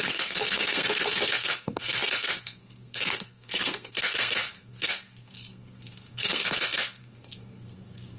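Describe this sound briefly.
Battery-powered electric airsoft Mini-Uzi firing in rapid bursts, about seventeen short ones.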